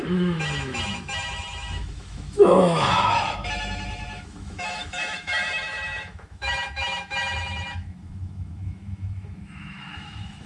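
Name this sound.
phone ringtone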